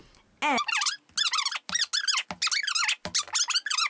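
A rapid series of high-pitched, wavering squeaks like whimpering, starting less than a second in and going on in short bursts of about half a second each.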